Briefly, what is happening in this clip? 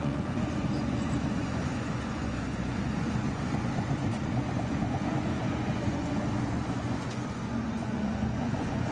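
Heavy diesel dump truck engines running steadily as the trucks raise their tipper beds and unload soil.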